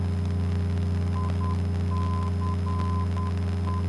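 Cessna 172N's four-cylinder Lycoming engine and propeller droning steadily in flight, heard in the cockpit. From about one and a half seconds in, a high beeping tone comes and goes over it in short and long beeps.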